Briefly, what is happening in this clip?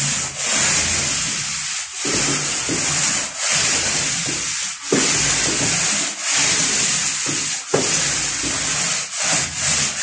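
Paint roller rolling a liquid primer onto a wall.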